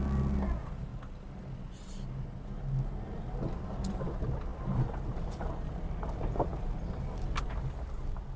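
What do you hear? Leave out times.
Toyota Hiace van pulling away in first gear.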